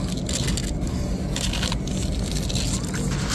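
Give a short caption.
Scraping and rustling of a hand and newborn kittens moving on the cardboard floor of a box, a scatter of short scratchy clicks.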